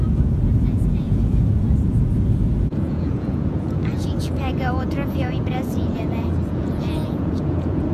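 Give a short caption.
Loud, low rumble inside a jet airliner's cabin, typical of the takeoff roll.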